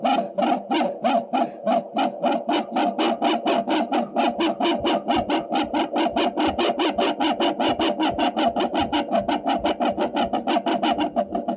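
A handheld Facelake fetal Doppler's loudspeaker giving a rapid, even, pulsing whoosh, with the probe on the ribs. It is the amplified sound of her own deep breathing, which the Doppler reads as a heart rate in the fetal range; it is not a baby's heartbeat.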